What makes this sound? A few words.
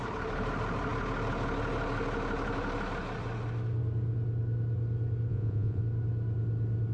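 tractor engine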